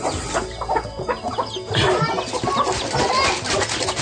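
A spoon scraping and knocking in a bowl as fried food is stirred with its seasoning, with one sharp knock about two seconds in, over chickens clucking in the background.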